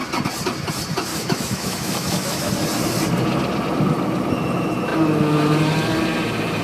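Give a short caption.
Lexus GX470's 4.7-litre V8 cranking at length in deep cold (−37 °C).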